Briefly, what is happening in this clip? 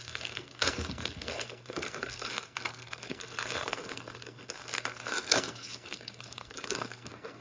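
Clear plastic wrapper of a trading card pack being torn open and crinkled by hand.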